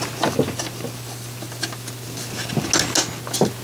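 Small plastic and metal clicks and taps of a CD player's disc-tray front trim being pressed into place by hand. There are a few faint clicks about half a second in, then several sharper clicks in the second half, the loudest just before the end as the trim snaps in.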